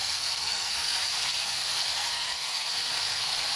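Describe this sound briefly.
Rebuilt 5-inch angle grinder.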